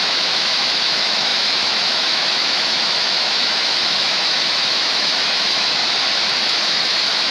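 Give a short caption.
Heavy rain falling steadily, a dense, even hiss of downpour on the ground and puddles.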